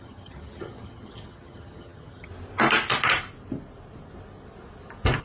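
Jumbo game dice rolled onto a table: a quick run of knocks as they tumble about three seconds in, then one more sharp knock a couple of seconds later.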